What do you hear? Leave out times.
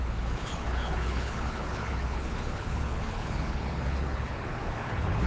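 City traffic noise.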